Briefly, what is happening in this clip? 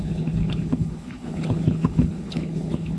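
A steady low motor drone, with small sharp clicks and taps of steel pliers working a hook free from a fish held in a lip grip.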